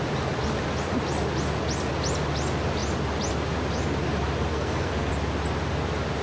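A bird calling a quick run of about ten high notes in the first half, each sliding down in pitch, over a steady rushing noise.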